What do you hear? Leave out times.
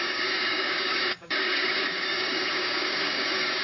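Web SDR radio receiver tuned in the 2-metre amateur band near 144.8 MHz, giving out steady static hiss with no signal heard. The hiss drops out briefly a few times.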